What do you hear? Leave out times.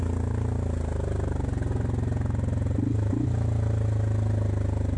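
CF Moto 450 ATV engine running steadily under way.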